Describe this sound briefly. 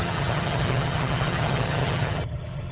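Harley-Davidson Road King Special's V-twin engine running steadily at speed, under heavy wind and road noise.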